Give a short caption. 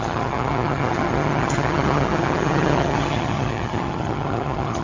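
Engine and road noise of a DAF DB250LF double-decker bus on the move, heard from inside the lower deck.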